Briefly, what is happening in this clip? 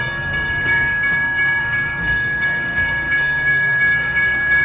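Railroad grade-crossing warning bell ringing in a steady, even rhythm while the crossing is activated for an approaching train.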